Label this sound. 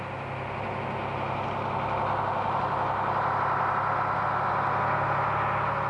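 engine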